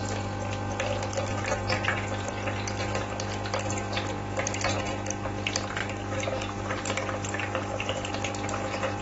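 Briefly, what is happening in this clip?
Bosch Tassimo Style coffee machine running its first water-only cleaning cycle: a faint, steady mechanical buzz that sounds like roadworks.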